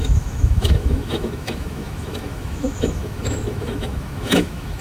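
Irregular light clicks and knocks of a RotoPax fuel can and its mounting hardware being handled and fitted, with one sharper knock about four and a half seconds in.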